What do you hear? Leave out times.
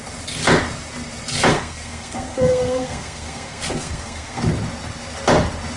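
Knife chopping on a wooden cutting board.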